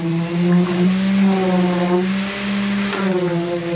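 A poker-type concrete vibrator on a flexible shaft runs in fresh concrete, consolidating a retaining-wall footing. It makes a loud, steady, high motor hum whose pitch shifts slightly a few times as the head works through the mix.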